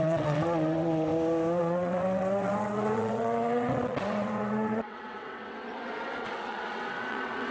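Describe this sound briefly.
Rally cars at racing speed on a special stage, their engines revving hard, with the pitch climbing through the gears and falling away.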